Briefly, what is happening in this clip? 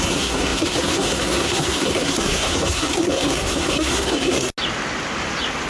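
Steady rain falling.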